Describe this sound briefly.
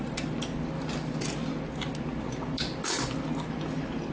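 Close-up eating of saucy chicken wings: quiet chewing with small wet mouth clicks over a low steady hum.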